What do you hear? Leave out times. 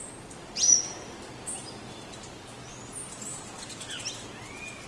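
Birds calling in woodland: many short, high-pitched chirps and squeaks scattered throughout.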